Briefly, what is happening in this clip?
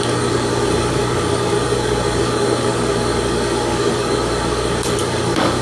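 Steady background hum.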